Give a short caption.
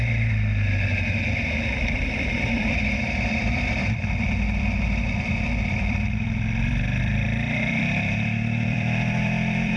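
Motorcycle engine under way, its revs falling and climbing again several times as it rides through bends, with wind noise over it.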